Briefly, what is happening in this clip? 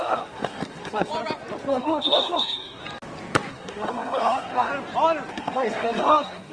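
Shouting voices of players and coaches on a soccer field.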